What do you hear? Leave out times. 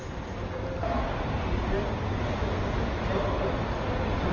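Indistinct voices of several people talking over a steady low rumble.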